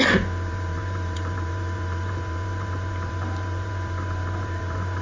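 Steady low electrical mains hum. Right at the start there are two brief loud noises about a quarter second apart.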